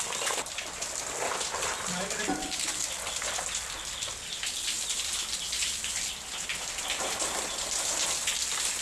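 Water running from a hose and splashing, a steady rain-like spattering hiss full of fine crackles.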